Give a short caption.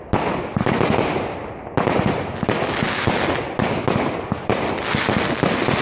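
Aerial fireworks bursting in quick succession.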